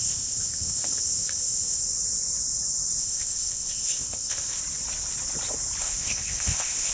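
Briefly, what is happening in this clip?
Steady high-pitched buzz of insects from the mangroves.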